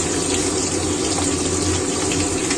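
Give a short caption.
Mullet pieces frying in hot oil in a wok: a steady sizzle with small crackles and pops.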